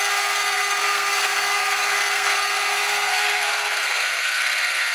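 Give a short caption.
Milling machine with a disc cutter, every other tooth removed for non-ferrous metal, cutting fins into an aluminium motor radiator: a loud, steady, high cutting noise with several steady tones.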